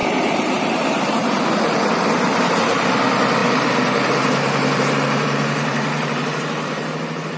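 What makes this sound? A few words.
bus engine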